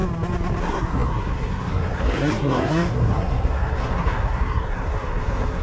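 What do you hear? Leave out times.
Several dirt bike engines revving, their pitch repeatedly climbing and dropping, with overlapping revs from more than one bike.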